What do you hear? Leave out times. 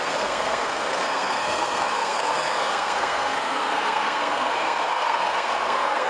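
Several wooden rolimã carts on steel ball-bearing wheels rolling over asphalt, a steady, loud rolling noise of the bearings on the road surface.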